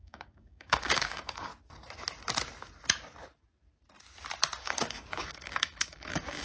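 Foil snack bag and clear plastic tray crinkling and crackling as the tray of wrapped sweets is slid out and handled, in two spells of a couple of seconds each with a short pause between. Near the end a paper wrapper is being torn open.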